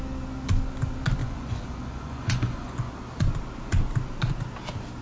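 Typing on a computer keyboard: about ten separate keystrokes, slow and unevenly spaced.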